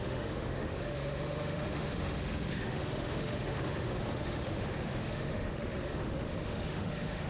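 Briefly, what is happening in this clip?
Racing kart engine heard from onboard at race pace. Its pitch climbs repeatedly and drops as the throttle is opened on straights and lifted for corners.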